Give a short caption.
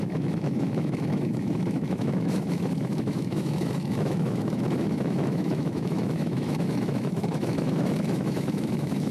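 Bobsleigh speeding down the ice track, heard from inside the sled: a loud, steady rumble of the runners on the ice mixed with rushing air.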